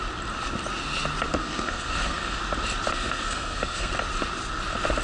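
Wheelchair rolling over pavement: a steady high whine with irregular clicks and rattles, and one sharper knock about one and a half seconds in.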